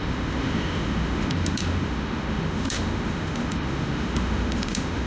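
A few sharp plastic clicks as a DJI Osmo Action camera is handled in its plastic frame mount, the loudest about three seconds in, over a faint steady hiss.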